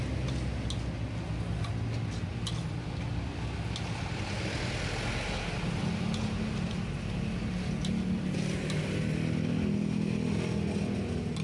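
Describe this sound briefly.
A metal spatula clinking and scraping against a steel wok as noodles are stir-fried, in irregular sharp strokes, over a steady low rumble.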